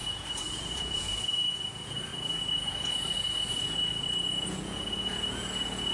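Large diesel cargo truck's engine running slowly under load as the truck creeps around a steep hairpin, with a steady high-pitched whine throughout.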